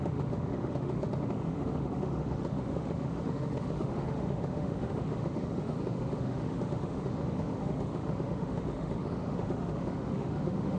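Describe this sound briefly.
Motorcycle engine running on the move, with a steady rush of road noise.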